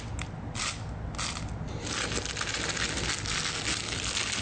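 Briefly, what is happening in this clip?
A plush dog toy being squeezed and worked in a hand close to the microphone, giving a crinkling, crackling noise in repeated bursts.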